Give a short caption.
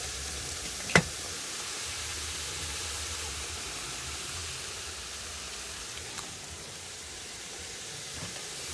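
Shredded cabbage sizzling in a pot on the browned onions: a steady frying hiss.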